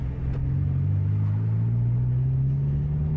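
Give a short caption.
A road vehicle's engine pulling through the gears.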